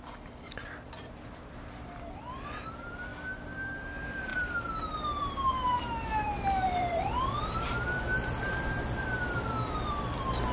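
A siren wailing in two slow sweeps, each rising in pitch for about two seconds and sliding back down for about three. A few faint knife scrapes come just before it.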